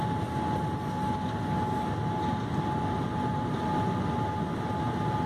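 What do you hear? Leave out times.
Steady cabin noise inside a Boeing 787-8 airliner on approach with the flaps extended: a low, even rush of engine and airflow noise with a steady high whine over it.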